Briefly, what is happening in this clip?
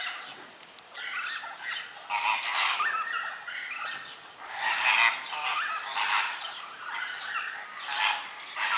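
A greater flamingo colony calling: many short overlapping honking calls, one after another with hardly a break.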